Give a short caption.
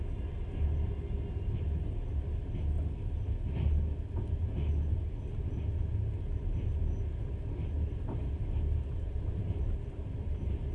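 Moving passenger train heard from inside the carriage: a steady low rumble of the wheels on the track, with a few faint clicks scattered through it.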